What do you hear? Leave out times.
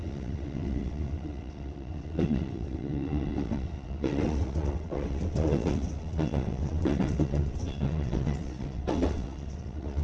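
Electric commuter train running at speed, heard from the front of the leading car.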